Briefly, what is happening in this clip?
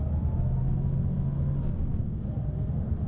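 Bus engine and road noise heard from inside the bus as a steady low rumble.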